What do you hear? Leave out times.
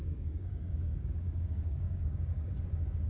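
Steady low rumble of a car driving slowly, heard from inside the cabin.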